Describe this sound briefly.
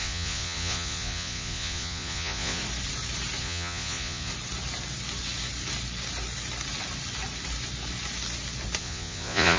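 Carrots, capsicum and cabbage sizzling in a hot wok as they are stir-fried, a steady hiss.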